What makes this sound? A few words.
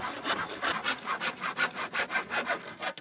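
hand saw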